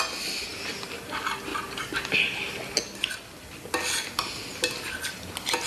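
Metal spoons and forks scraping and clinking against ceramic plates as several people eat, with a few sharper clinks in the second half.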